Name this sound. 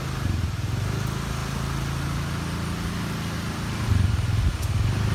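motor scooter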